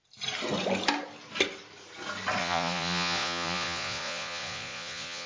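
A 2002 Toto Drake toilet flushing: water suddenly rushes out of the tank, with two sharp clicks a second or so in. The rush then settles into a steady, slowly fading flow of water.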